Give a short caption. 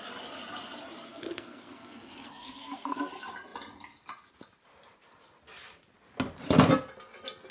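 Cooled wort poured from a metal stockpot through a stainless mesh strainer into a plastic fermenter bucket.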